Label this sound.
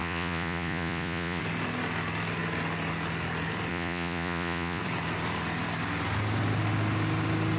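wood chipper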